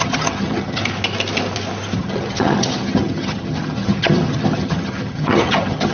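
Hoofbeats of a small pinto pony trotting on the soft footing of an indoor arena, with a few sharp knocks standing out.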